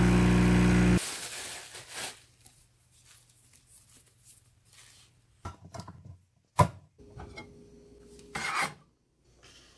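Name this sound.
coffee machine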